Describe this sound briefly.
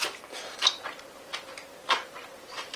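Close-miked eating of thick ramen noodles and bean sprouts: soft chewing and wet mouth clicks in quick, irregular ticks.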